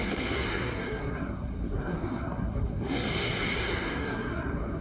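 A man's slow, deep breathing during a stretch: two long, faint breaths about three seconds apart, with a softer one between them.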